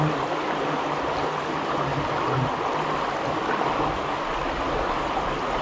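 Shallow creek water running steadily over a rocky bed, an even rushing burble. A low buzz, fitting bees flying close by, comes and goes several times.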